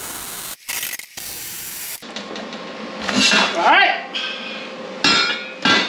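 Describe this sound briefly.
MIG welder welding steel tubing: crackling arc in many short stop-start runs.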